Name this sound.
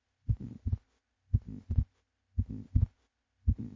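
heartbeat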